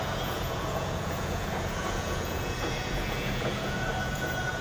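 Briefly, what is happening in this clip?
Escalator running while being ridden down: a steady low mechanical rumble and hum.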